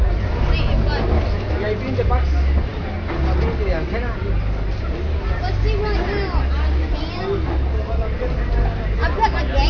USA, Texas, Austin, Austin Country Flea Market, Flea Market, redneck, Tutti frutti, Guitarist, Binaural
TX, USA, 13 November 2011, ~17:00